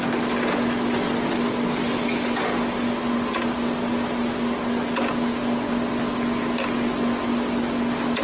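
A few light plastic clicks and taps, about four spread over several seconds, as a toner cartridge is lifted out of a copier's cartridge bay, over a steady low hum.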